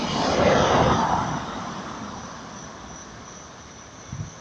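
A motor vehicle passing close by, its noise swelling in the first second and fading over the next two. A steady high insect trill runs underneath, and a short low thump comes near the end.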